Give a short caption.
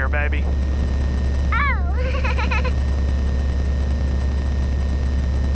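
Piper Saratoga's six-cylinder piston engine idling just after start, a loud low drone.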